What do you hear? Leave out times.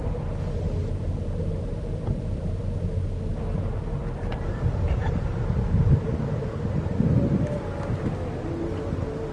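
Steady low rumble with a faint constant mechanical hum, the rumble swelling and easing as wind buffets the microphone.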